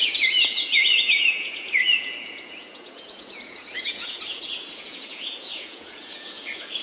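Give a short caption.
Birdsong.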